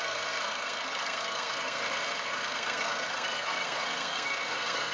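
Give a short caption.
Circa-1948 Gorton 8-1/2D milling machine running.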